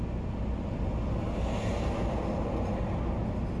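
A semi-truck pulling a trailer drives past close by, its noise swelling and then fading over a couple of seconds. It is heard from inside a parked truck's cab over a steady low hum.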